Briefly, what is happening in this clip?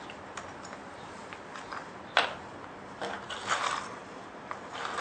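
Small wooden posts clicking and rattling together as a hand rummages through them in a compartmented wooden tray, in short, irregular bursts.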